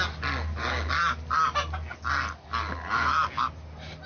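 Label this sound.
goose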